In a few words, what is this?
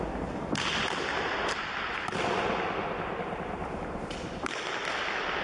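ball impact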